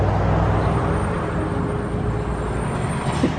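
A heavy vehicle's engine running nearby, a steady low rumble that cuts off suddenly near the end.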